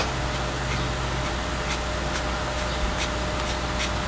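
Fine-tipped ink pen making a series of quick, light strokes on paper, over a low steady hum.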